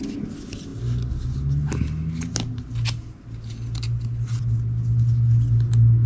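Light clicks and rustles of trading cards being handled and slipped into plastic card sleeves. A low steady hum comes in about a second in and continues.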